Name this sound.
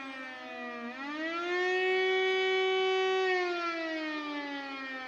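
siren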